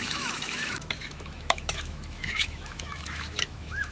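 Fish sauce trickling from a bottle into a pot of chicken soup for about the first second, followed by a few light knocks of a ladle stirring in the pot.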